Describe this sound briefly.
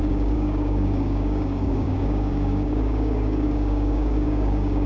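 JCB 803Plus mini excavator's diesel engine running steadily under hydraulic load, its pitch shifting a little as the arm and bucket work.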